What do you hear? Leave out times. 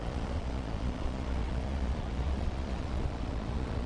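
Steady rush of a mountain river's water flowing over stones, under a low rumble of wind on the camera microphone.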